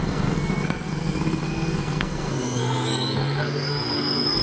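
Diesel engines of two semi trucks revving hard at the start line of a drag race, pouring black smoke, their pitch stepping up and down. About halfway in a high whistle rises as the turbochargers spool up.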